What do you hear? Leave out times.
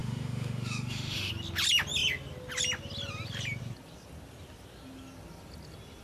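Birds chirping and calling, with short high notes repeating throughout.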